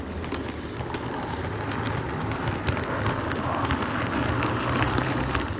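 H0-scale model ChME3 diesel shunter running on Trix C-track: a steady motor and wheel rush with scattered clicks from the wheels over the rail joints. It grows louder as the locomotive passes, then cuts off suddenly near the end.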